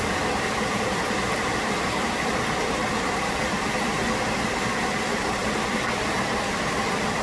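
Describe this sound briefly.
Steady mechanical hum.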